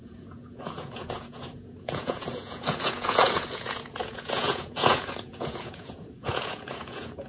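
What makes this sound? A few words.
plastic bag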